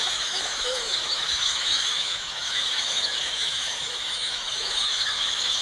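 A large flock of dark birds massed in the treetops, all calling at once in a dense, steady, high-pitched din of overlapping calls.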